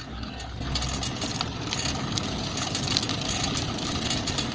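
Steady road and wind noise from riding a bicycle on pavement, with scattered light clicks and rattles.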